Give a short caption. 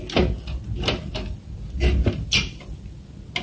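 Irregular small clicks and plastic-and-metal rattles of hands fitting the carriage timing belt back onto its toothed pulley inside an opened Epson LX dot matrix printer.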